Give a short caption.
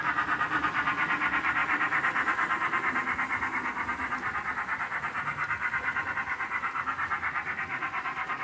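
Built-in sound unit of an HO-scale DC Thomas model locomotive playing simulated steam-engine chuffing in a fast, steady rhythm.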